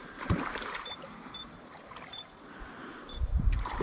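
A hooked barramundi splashing and churning at the water's surface as it is played on a fishing rod. There is a short dull thump about half a second in and a louder low rumble near the end.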